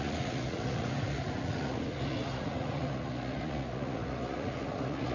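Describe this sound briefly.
A pack of dirt late model race cars at speed on a dirt oval, their V8 engines running together in a loud, continuous drone that swells as the cars pass.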